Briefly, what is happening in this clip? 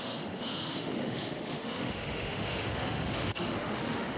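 Wind blowing on the microphone, mixed with sea waves washing against rocks.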